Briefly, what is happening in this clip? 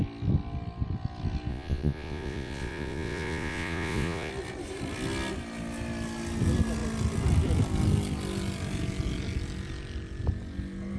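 Saito FG-40 four-stroke petrol engine of a radio-controlled DHC-2 Beaver model plane running in flight overhead, its pitch drifting up and down as the plane passes and the throttle changes, with gusty wind rumble on the microphone.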